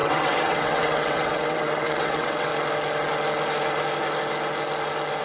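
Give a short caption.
A click.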